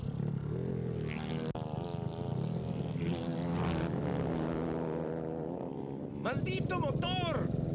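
Grass kart's Honda CBR125 four-stroke single-cylinder engine running, its pitch rising and falling as it is driven, while the kart loses places with a mechanical problem. A voice shouts briefly near the end.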